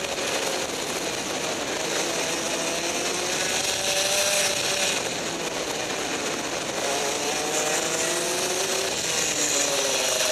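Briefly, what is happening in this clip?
Rotax two-stroke kart engine at racing speed. Its pitch climbs on the straights and drops as the driver lifts for corners, rising and falling over and over.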